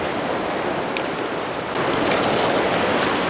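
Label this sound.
ocean surf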